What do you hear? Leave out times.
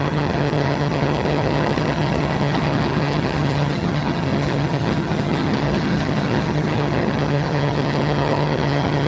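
Freight train of tank cars, covered hoppers and boxcars rolling steadily past at close range: steel wheels clacking over the rail joints under a constant loud rumble.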